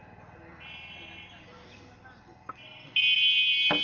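A high-pitched, steady electric buzzing tone: a short faint one about a second in, then a loud one starting about three seconds in. A sharp knock near the end as a glass of tea is set down on the wooden table.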